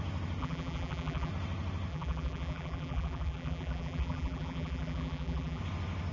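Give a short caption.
Trime X-Tower light tower's generator engine running steadily at constant speed.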